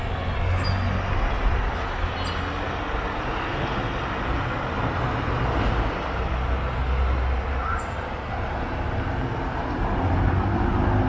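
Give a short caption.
Town-centre street ambience: motor traffic passing, with an uneven low rumble throughout.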